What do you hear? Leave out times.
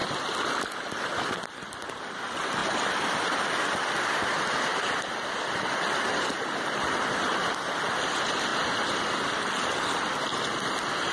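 Small waves washing in over the shallow sand at the shoreline, a steady rushing that swells and eases.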